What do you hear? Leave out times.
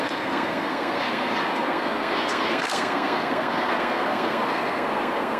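Diesel-hauled passenger train running on curving track.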